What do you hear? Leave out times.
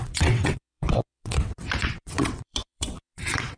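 Short, sharp clicks, snaps and knocks of laser-cut plywood parts of a wooden AK-47 model kit being handled and fitted together.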